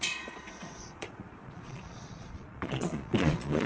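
Hard plastic propane-tank cover being handled and set back down over the tanks. There is a short high squeak at the start and a click, then a run of loud knocks and scrapes near the end as the cover goes on.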